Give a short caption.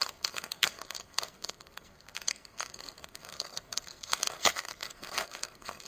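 Foil wrapper of a Pokémon EX Sandstorm booster pack crinkling and tearing as it is handled and ripped open.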